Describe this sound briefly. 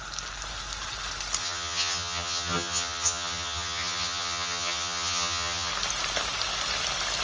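Tuna kebab patties shallow-frying in hot oil in a pan: a steady sizzle with scattered crackles and pops, growing louder as more patties go into the oil.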